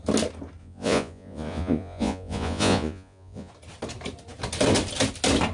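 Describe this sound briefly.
Tongue-and-groove wall cladding boards being pulled off the wall by hand: irregular sharp cracks, snaps and knocks as the boards split and break free.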